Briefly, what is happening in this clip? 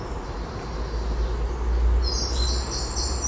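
A small songbird singing.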